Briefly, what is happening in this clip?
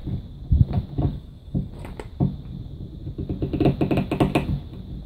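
Small plastic and rubbery toy figure pieces handled and pressed together by hand: scattered taps and clicks.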